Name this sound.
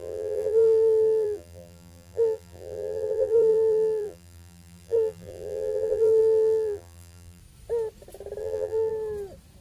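dove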